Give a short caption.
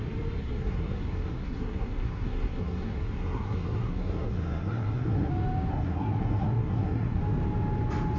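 Boeing 777-300ER's GE90 engines heard from inside the cabin, spooling up for takeoff.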